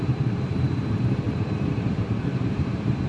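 Steady cabin noise inside a Cessna Citation M2 cockpit as it taxis with both Williams FJ44-1AP-21 turbofan engines running: a low, even rumble with a thin steady whine above it.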